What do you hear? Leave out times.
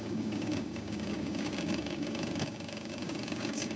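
Loud steady rumble in a Fokker 100's cockpit during the landing rollout on a wet runway: engine and runway noise as the jet decelerates.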